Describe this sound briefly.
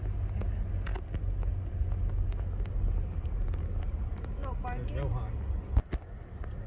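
Car cabin noise while driving.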